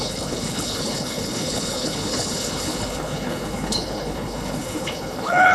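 Steady rumble and rush of a trolling boat's engine and water. A single click comes about three and a half seconds in, and near the end a short, loud, high, held whine with an overtone rings for under a second and drops in pitch as it stops.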